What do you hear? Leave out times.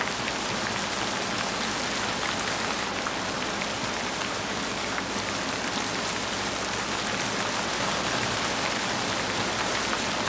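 Recorded sound of steady heavy rain: an even, unbroken hiss with no separate drops or breaks.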